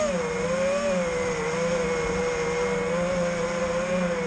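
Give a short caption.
FPV quadcopter's electric motors and propellers whining, the pitch wavering up and down as the throttle changes.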